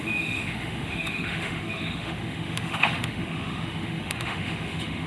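Diesel engine of a crawler pile-driving rig running steadily, with short high beeps of a machine warning alarm now and then and a few light clicks.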